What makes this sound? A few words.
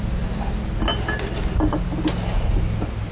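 metal parts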